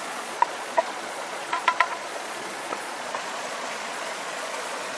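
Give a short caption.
Steady rushing of river water.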